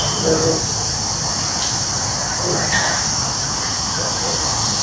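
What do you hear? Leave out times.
Steady, faint, high-pitched drone of insects chirring without a break, with brief faint snatches of distant voices now and then.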